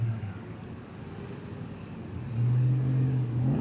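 Pickup truck engine running as the truck rolls slowly past at close range, a steady low hum that gets louder over the last second and a half.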